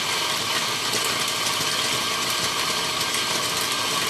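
Eureka Atom flat-burr espresso grinder running steadily, its motor grinding a dose of beans.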